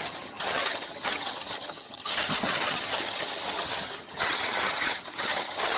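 Aluminium foil crinkling and rustling in irregular bursts as it is folded and pressed by hand around a burger.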